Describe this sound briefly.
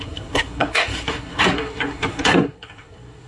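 Irregular clicks, knocks and rattles of a desktop computer being dismantled by hand: cables unplugged and components pulled from the metal case. A low steady hum runs underneath.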